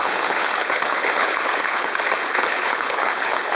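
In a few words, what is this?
applause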